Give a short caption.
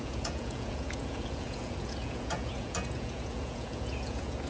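Ground-beef patties on tortillas sizzling on a hot Blackstone gas flat-top griddle: a steady frying hiss with scattered small pops and crackles.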